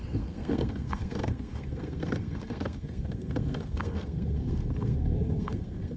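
Low, uneven rumble of wind buffeting an action-camera microphone, with scattered light clicks throughout.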